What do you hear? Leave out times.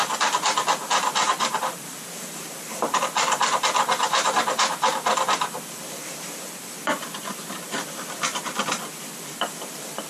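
Hand scraping of solvent-softened traction-mat glue off a jet ski's gel-coated deck.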